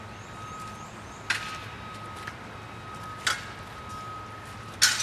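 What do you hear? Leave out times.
Weapons clacking together in sparring: a long wooden staff striking a practice sword.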